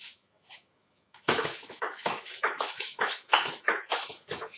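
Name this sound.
applause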